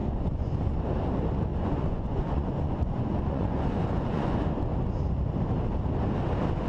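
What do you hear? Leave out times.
Wind rushing over a bicycle-mounted GoPro's microphone while riding: a loud, steady low rumble that hardly changes.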